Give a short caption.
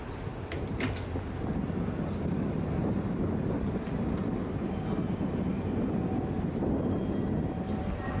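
Bicycle riding noise from a camera mounted on the bike: a steady low rush of wind on the microphone and road rumble.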